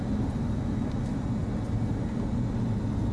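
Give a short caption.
Car driving on a wet road, heard from inside the cabin: a steady low rumble of engine and tyre noise.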